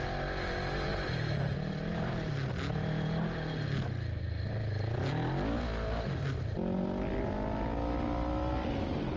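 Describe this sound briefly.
Kawasaki Ninja 650 parallel-twin motorcycle engine powering an off-road go-kart, running under load with the revs rising and falling again and again.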